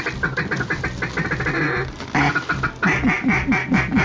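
Duck call blown at passing ducks: a fast quacking chatter for about two seconds, then a steady string of loud quacks, about four a second.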